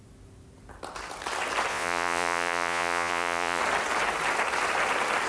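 Audience applause: after about a second of near quiet it starts, swells within half a second and holds steady as continuous clapping.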